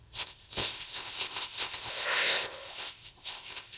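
Rustling and a few soft clicks of hands handling small parts and materials on a desk, working on a laser-cut wooden model.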